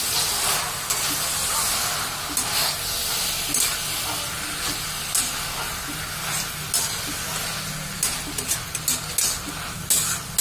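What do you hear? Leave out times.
Oyster mushrooms frying with a steady sizzle in a metal wok of yogurt-and-spice paste, stirred with a steel spatula that clicks and scrapes against the pan many times.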